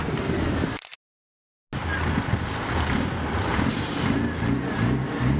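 DAF tractor unit's diesel engine running as the truck drives slowly. The sound cuts to silence for under a second about half a second in, and again just before the end.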